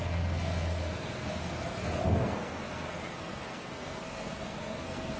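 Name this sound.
wood chipper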